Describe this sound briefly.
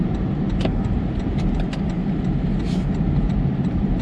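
Steady engine and road rumble of a car driving, heard from inside the cabin, with a few faint clicks.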